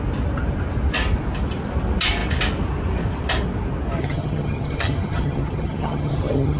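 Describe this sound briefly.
Low wind rumble on the microphone with faint voices of people around, broken by about half a dozen sharp clicks.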